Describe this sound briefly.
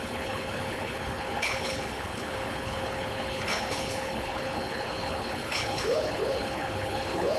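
Stertil Koni ST-1072 mobile column truck lift's electro-hydraulic pump units running with a steady hum while raising a truck.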